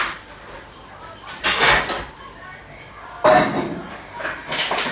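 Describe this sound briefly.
Kitchen clatter from the next room: dishes, a plastic tub and cupboard doors knocking at the sink while grapes are being washed. Scattered knocks come throughout.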